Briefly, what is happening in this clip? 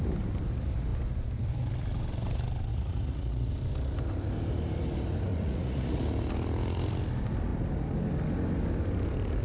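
A steady stream of motorcycles riding past in a large parade, their engines making a continuous heavy rumble, with individual engine notes rising and falling as bikes go by.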